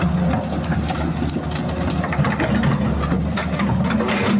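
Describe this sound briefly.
Diesel engine of a Hitachi hydraulic excavator running steadily under load, its pitch shifting a little as it digs and swings. Scattered knocks of soil and stones drop into a steel dump-truck body.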